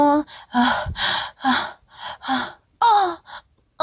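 A voice in short, breathy phrases broken by brief pauses, with sighing and gasping between the words.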